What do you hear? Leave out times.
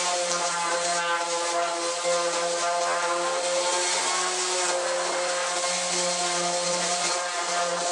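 Handheld electric router running steadily as it cuts along a pine strip.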